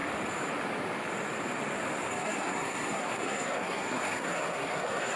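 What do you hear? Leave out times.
Steady rushing noise of water and wind.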